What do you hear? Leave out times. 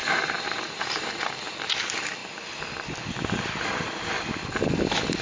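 Gas-fired live-steam garden-railway locomotive hissing steadily as it steams up, its burner and steam escaping.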